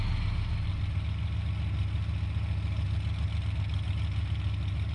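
A big engine idling with a deep, steady rumble.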